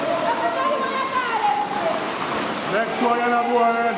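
A waterfall pouring over rocks close by, a loud steady rush of water. Voices sound over it, and near the end there is a long held vocal note.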